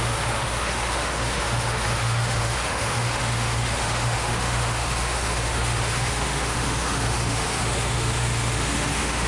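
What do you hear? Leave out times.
Pontoon boat's outboard motor running at a steady cruising drone, with water rushing and splashing along the pontoons.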